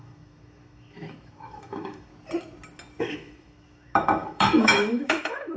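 Glass dishes knocking and clinking as a cake is turned over between two glass plates: a few light knocks at first, then louder clattering and scraping of glass on glass in the last two seconds.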